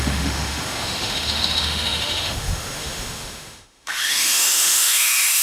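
About three and a half seconds in, a circular saw starts and cuts through white PVC pipe: a loud, steady whine over the hiss of the blade in the plastic. Before it there is only an outdoor background with a low rumble and a brief run of fast ticking.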